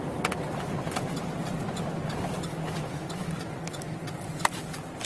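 Steady engine and road hum heard from inside the cab of a moving pickup truck, with scattered light ticks and one sharper click near the end.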